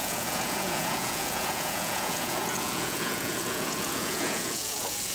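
Handheld butane torch flame hissing as it sears skewers sitting on a hot flat-top griddle, with the griddle sizzling beneath; the hiss dips briefly about four and a half seconds in.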